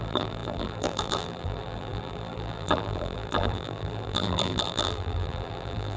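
Center punch being struck with a hammer against a 6L80E transmission pump, staking its drill hole: about a dozen sharp, irregular metal taps in small clusters.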